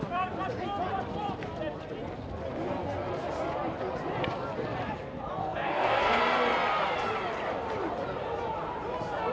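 Hockey players' shouts and calls on the pitch, with a louder burst of many voices shouting together about five and a half seconds in. A sharp clack sounds near the middle.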